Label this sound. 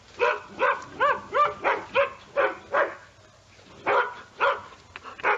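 dog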